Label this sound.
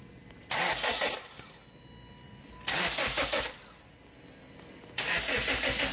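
car engine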